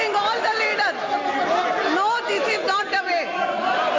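Many voices shouting and talking over one another at once in a large, echoing parliamentary chamber: members of the house in uproar, heckling during a disrupted sitting.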